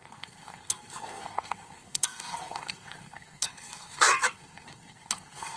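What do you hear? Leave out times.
Chicken and potato curry sizzling in a kadai.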